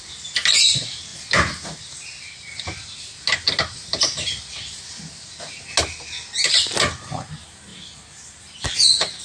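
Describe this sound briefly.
Socket wrench tightening the steering-column nut over an aftermarket steering wheel hub: sharp metallic clicks at irregular intervals, with short bursts of faster ratchet clicking between them.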